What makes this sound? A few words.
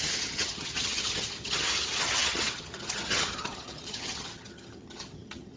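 plastic bag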